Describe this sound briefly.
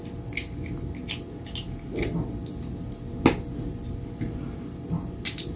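Small plastic toy figures clicking as they are handled and their heads are pulled off and snapped back on: a scatter of faint clicks.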